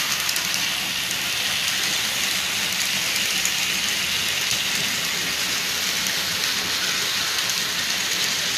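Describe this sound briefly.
Model freight train rolling past on its track: a steady rattling hiss of small metal wheels running over the rails and joints, dense with fine clicks.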